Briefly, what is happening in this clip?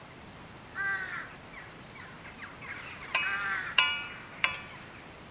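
A crow cawing.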